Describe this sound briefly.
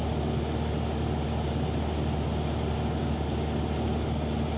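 Hitachi 210 excavator's diesel engine running steadily at low revs, a deep even hum with no change in pace, while the arm slowly lowers a spare bucket hanging on a chain.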